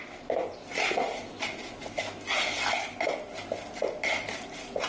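Spoon stirring a wet herb, spice and olive-oil marinade in a plastic bowl, scraping and clicking irregularly against the bowl's sides.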